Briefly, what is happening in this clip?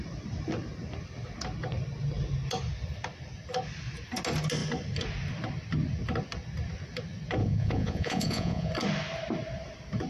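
Metal open-end wrench clicking and clinking against the nuts at the base of a Solex 30 PIC carburettor as it is turned by hand, in scattered irregular taps.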